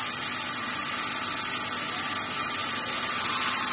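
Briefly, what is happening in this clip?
Automated chemical-barrel cleaning line running: a loud, steady machine hiss with a faint even hum under it.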